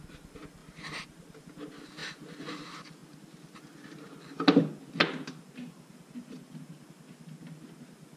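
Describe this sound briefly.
A homemade taped glass-panel valve cover is handled and set down onto an engine's cylinder head.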